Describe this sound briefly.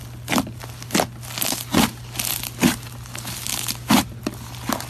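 Thick, fluffy puff slime being stretched, pulled apart and pressed by hand, giving short crackling, tearing sounds in irregular clusters.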